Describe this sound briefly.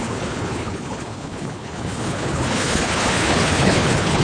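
Ocean surf: an even rush of waves that eases slightly.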